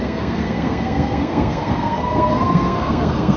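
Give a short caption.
London Underground S Stock train pulling away and accelerating.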